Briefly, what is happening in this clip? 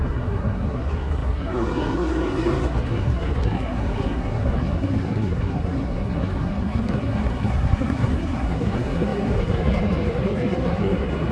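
Busy city street traffic ambience: a steady rumble of old cars and streetcars.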